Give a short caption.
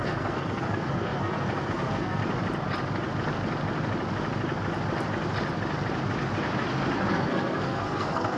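Double-headed British Rail Class 25 diesel locomotives, their Sulzer engines running with a steady, unbroken drone.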